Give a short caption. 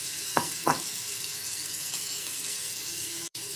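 Onions and capsicum frying in ghee in a nonstick pan break into a steady sizzle as a wet tomato, green chilli and ginger paste is poured in. Scattered light clicks and taps.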